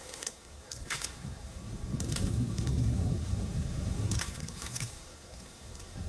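Red oak being pulled over its hinge cut with a habitat hook: about half a dozen sharp cracks and snaps of wood and branches, spread over several seconds. A low rumble of wind on the microphone swells in the middle.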